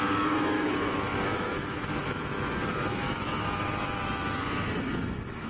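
Yamaha R1's crossplane inline-four engine running steadily as the bike is ridden at speed on track, with wind rush over the helmet camera. The engine note eases a little near the end.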